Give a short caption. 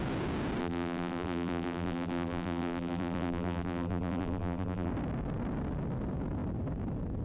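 Loud, steady rush of air over a coasting sounding rocket's onboard camera microphone after engine burnout.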